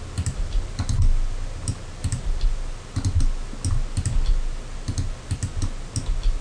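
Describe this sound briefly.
Scattered clicks of a computer keyboard and mouse at irregular intervals, the G key being pressed again and again.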